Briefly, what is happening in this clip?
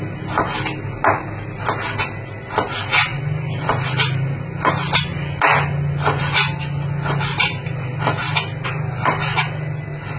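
Kitchen knife slicing meat on a cutting board.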